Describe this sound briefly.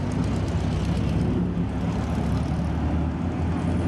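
Supercar engines revving and accelerating in street traffic.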